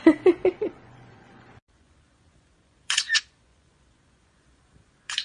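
Budgerigar imitating a camera shutter: two crisp double clicks about two seconds apart. Before them, near the start, comes a rapid string of about six short pitched vocal notes.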